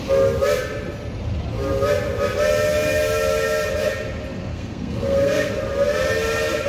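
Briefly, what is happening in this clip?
Steam locomotive pulling out.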